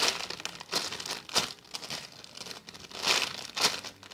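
Clear plastic bag crinkling in irregular bursts as hands squeeze and turn it, with a squishy toy inside.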